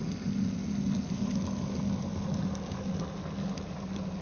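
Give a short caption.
N-scale model train running on the layout.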